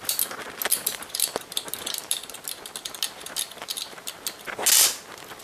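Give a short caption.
Hand tools working the bolts of a pump case: irregular small metal clicks and clinks from an Allen key and wrench on the screws and nuts.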